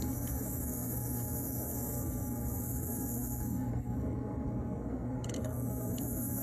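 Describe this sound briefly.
Hot branding iron pressed into a black walnut board, sizzling as it burns into the wood.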